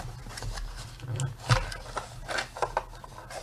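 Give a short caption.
Hands tearing open a cardboard trading-card box by its pull tab and handling the crinkly black plastic wrapper inside.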